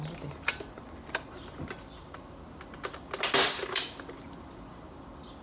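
A fly buzzes briefly at the start. Near three and a half seconds in come two loud sharp cracks about half a second apart, a Bug-A-Salt salt gun fired at the fly on the window, among scattered light ticks.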